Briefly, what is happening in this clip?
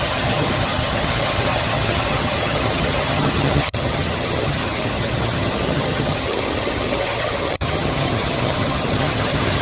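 AGI VR12 grain vacuum running steadily, a continuous rushing hiss of air and shelled corn pulled through its hose.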